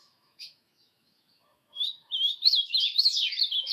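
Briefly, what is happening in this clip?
Ultramarine grosbeak (azulão) singing.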